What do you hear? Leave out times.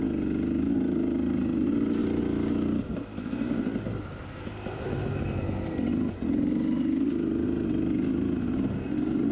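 Two-stroke dirt bike engine being ridden over a trail.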